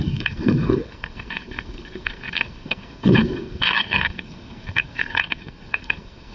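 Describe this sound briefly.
Underwater sound picked up by a camera held just below the water surface.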